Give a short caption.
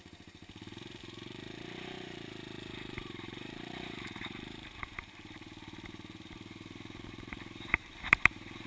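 Dirt bike engine being ridden on a rough track, revving up and easing off several times.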